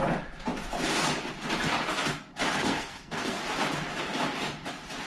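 Rustling and crinkling of the MSR Advance Pro 2 tent's nylon fabric and stuff sack as the tent is pulled out of the sack, in uneven bursts.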